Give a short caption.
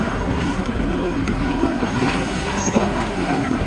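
Engine of a Pelican amphibious dredger running steadily under load.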